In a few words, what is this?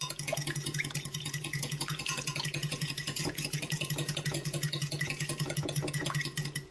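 fork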